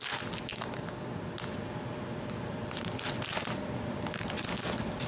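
Clear plastic soft-bait package crinkling as it is handled, in short crackling clusters: one soon after the start, another about three seconds in, and more near the end.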